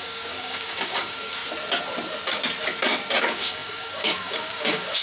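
Irregular sharp clicks and taps of hand tools and metal wire connectors being handled at the terminals of a microwave oven's high-voltage transformer, about nine in all, bunched in the second half.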